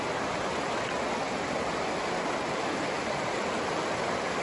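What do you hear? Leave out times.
Fast, shallow river rushing over a cobble bed in riffles: a steady, unbroken rush of water.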